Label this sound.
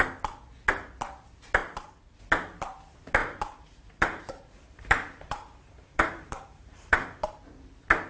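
table tennis ball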